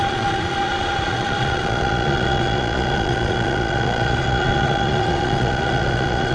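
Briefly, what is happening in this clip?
CH-47JA Chinook tandem-rotor helicopter.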